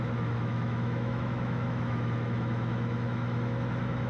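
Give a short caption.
Diesel engine of a Reichdrill T-650 W water well drilling rig running at a steady speed, a constant low hum with no change in pitch.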